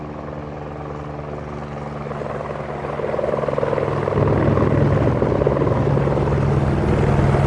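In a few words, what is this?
helicopter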